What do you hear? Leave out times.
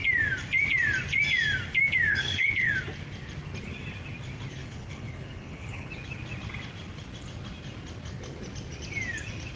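A songbird singing bouts of clear, falling whistled notes, several in quick succession.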